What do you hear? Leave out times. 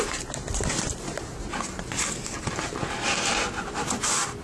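Paper pages of a handmade book rustling as they are turned and handled, with short clicks and taps of paper and card.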